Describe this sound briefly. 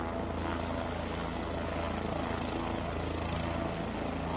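Helicopter running on the ground with its rotor blades turning, a steady low beat of the blades under a faint high whine, even throughout.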